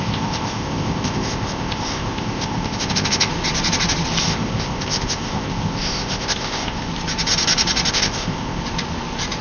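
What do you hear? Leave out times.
Black felt-tip marker scratching across a large paper drawing pad in short strokes.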